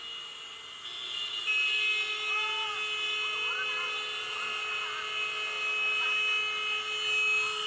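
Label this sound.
vehicle horn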